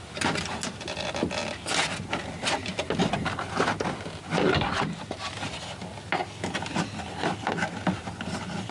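Irregular clicks, light knocks and rustling of hands fitting a plastic multi-panel rear-view mirror to a golf cart's roof edge and securing it with zip ties.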